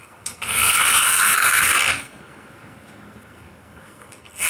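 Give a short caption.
Plastic toy JCB backhoe loader pushed along a tiled floor.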